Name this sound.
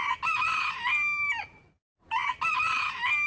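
rooster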